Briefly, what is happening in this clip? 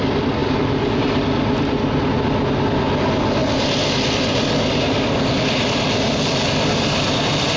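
Diesel locomotives of a freight train running past with a steady engine drone.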